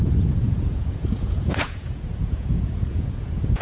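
Golf club striking a ball: one sharp, crisp click about one and three-quarter seconds in. A low rumble sits under it throughout.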